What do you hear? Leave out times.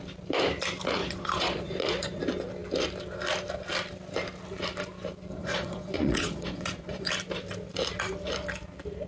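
Close-up chewing and mouth sounds of a person eating chicken biryani.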